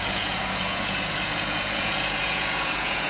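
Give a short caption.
Sonalika farm tractors' diesel engines running steadily at an even level.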